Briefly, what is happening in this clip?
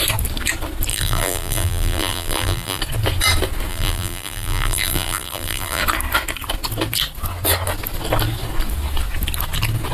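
Close-miked crunching and chewing of kerupuk crackers.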